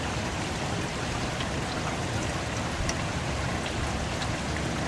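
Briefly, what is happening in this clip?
Steady rain falling, an even hiss with a few faint, sharp drip ticks.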